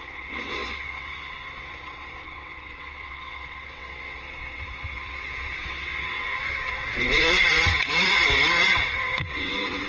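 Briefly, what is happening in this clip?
Kawasaki KX motocross bike's single-cylinder engine being ridden through the gears, its pitch rising and falling constantly as the throttle is worked.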